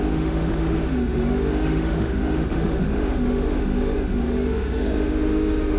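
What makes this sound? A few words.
car engine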